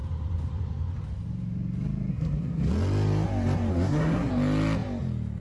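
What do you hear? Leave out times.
Off-road vehicle engine running steadily at low revs.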